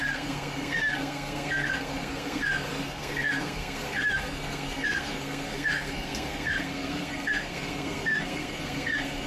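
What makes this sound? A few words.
chirp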